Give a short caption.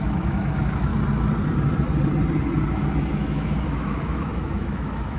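VW California's 180 bhp twin-turbo diesel engine idling steadily.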